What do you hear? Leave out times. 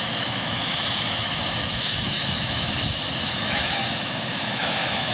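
Steam hissing steadily from steam locomotive 3642 as it stands on the turntable, with a few short knocks now and then.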